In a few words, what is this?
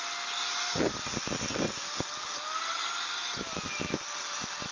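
angle grinder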